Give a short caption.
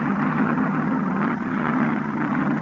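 Rocket engines at liftoff: a loud, steady rushing rumble of exhaust.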